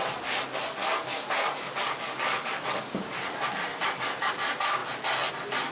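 Kitchen knife sawing back and forth through the baked choux pastry shell of a cream puff cake, in a quick series of strokes about three a second that stop near the end.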